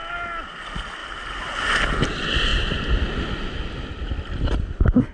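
Sea water sloshing and a small wave washing over a camera at the water surface, with wind on the microphone. The wash swells about one and a half seconds in. A few sharp knocks near the end are louder than anything else.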